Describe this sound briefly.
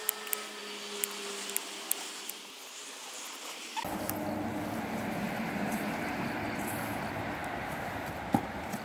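Scissors snipping through dried moss, a sharp click with each cut: spaced snips first.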